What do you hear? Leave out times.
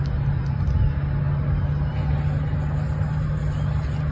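Steady low hum of a running motor or engine, holding one even pitch, over a low outdoor rumble.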